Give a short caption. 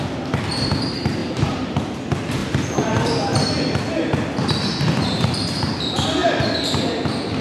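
Basketball game on a hardwood gym floor: the ball bouncing and players' feet on the court, with short high squeaks and players shouting to each other, all echoing in the large hall.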